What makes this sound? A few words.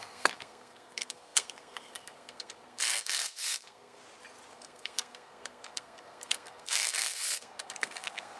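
power tool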